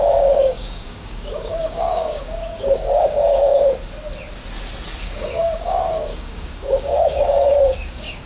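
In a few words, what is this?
dove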